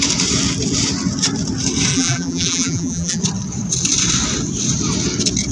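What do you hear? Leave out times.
Dry clods of compacted sandy dirt crunching and crumbling in a hand, the loose grains pattering down onto dirt in repeated pours.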